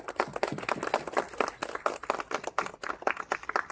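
A small group of people clapping in applause, many hand claps overlapping in a steady patter.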